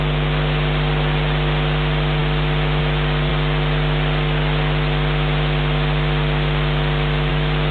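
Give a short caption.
Steady electrical mains hum with a faint hiss, a camera's audio pickup with nothing else plainly heard.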